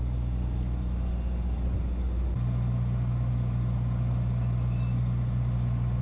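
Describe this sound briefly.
Boat engine running steadily with a low drone.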